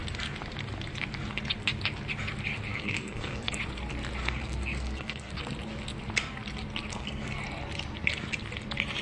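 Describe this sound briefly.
Two kittens eating food off a hard floor: a steady run of small, irregular wet chewing and mouth clicks.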